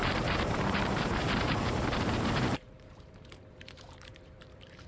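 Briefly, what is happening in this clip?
Bass boat running at speed across open water: the outboard motor's drone under heavy wind buffeting on the microphone and the rush of spray off the hull.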